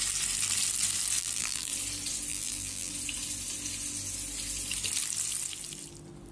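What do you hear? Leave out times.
Masala-coated fish steaks shallow-frying in hot oil in a pan, sizzling steadily with fine crackles.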